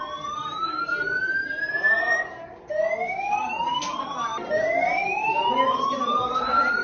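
Building fire alarm sounding its evacuation signal: a repeating slow rising whoop tone, each sweep climbing in pitch over two to three seconds before starting again low, with a short break just before three seconds in.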